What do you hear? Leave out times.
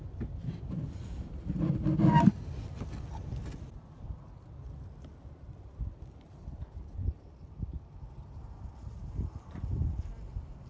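Wooden nuc box and frames being handled.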